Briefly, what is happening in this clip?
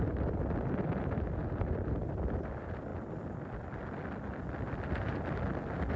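Wind buffeting a phone microphone outdoors.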